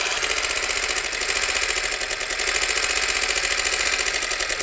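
Auto Cine portable 8mm film projector running on its 6-volt battery supply: the small motor and film-pull mechanism make a fast, even mechanical clatter. The owner thinks the batteries are weak and need replacing.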